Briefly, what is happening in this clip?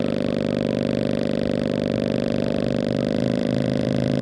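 JBL Flip 5 Bluetooth speaker playing a low bass tone loud, its ripped passive radiator pumping hard.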